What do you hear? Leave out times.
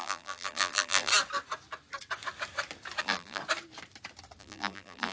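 A flock of hens and ducks pecking grain from plastic feed dishes: a rapid, irregular patter of beak taps.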